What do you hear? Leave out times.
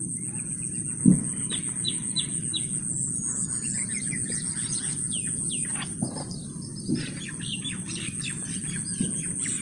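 Several birds chirping and calling in the open.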